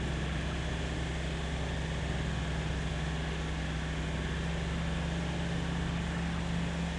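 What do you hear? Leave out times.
Light aircraft's piston engine and propeller droning steadily in cruise, the pitch of the drone shifting slightly a couple of times.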